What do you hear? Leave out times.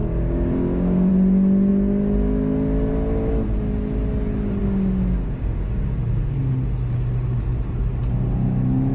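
VW Golf 7.5 GTI TCR's turbocharged 2.0-litre four-cylinder engine under hard acceleration, heard from inside the cabin, with steady road and tyre rumble beneath.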